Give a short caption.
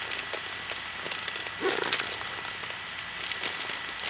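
A shipping parcel being handled and opened by hand, its wrapping crinkling and crackling irregularly.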